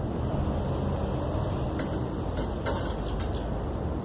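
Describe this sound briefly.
Thin binding wire being handled and twisted around a bonsai root ball, its ends clicking and tapping against the tray: scattered sharp clicks.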